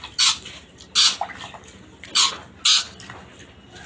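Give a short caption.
Young long-tailed shrike (pentet) chick giving short, harsh squawking calls, about fifteen at irregular intervals, as it is hand-bathed with water.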